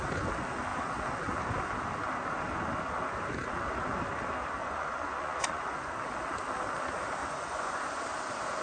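Wind rushing over the microphone and the rumble of fat tyres rolling as a Cyrusher XF800 e-bike is ridden along, steady throughout, with one sharp tick about five and a half seconds in.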